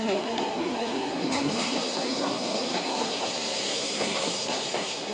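JR West 113-series four-car electric train running past, with a steady rolling rumble. Its wheels knock sharply over rail joints a few times.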